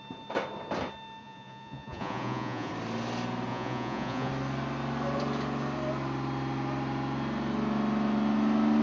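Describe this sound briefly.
A Light Armored Vehicle's diesel engine running under load as it drives on the C-17's cargo ramp.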